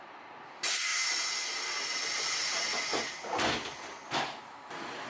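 Air-operated folding door of a 12-series passenger coach closing: a sudden hiss of compressed air about half a second in, lasting about two seconds, then three knocks as the door leaves fold shut.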